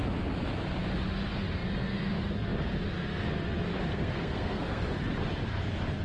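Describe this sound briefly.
Snowmobile engine running steadily at travelling speed, with wind buffeting the microphone.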